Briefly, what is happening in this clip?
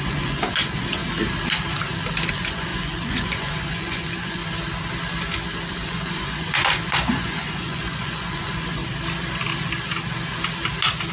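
Scattered sharp clicks and taps of an air rifle's metal and plastic fittings being handled.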